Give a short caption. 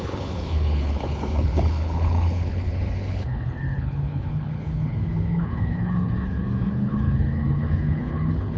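Electric streetcar passing by.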